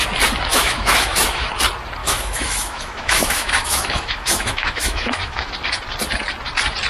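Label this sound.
leaf rustling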